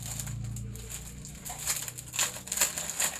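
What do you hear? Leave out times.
Clear plastic garment packets crinkling and rustling as a packed kurti is handled and pulled out to be shown.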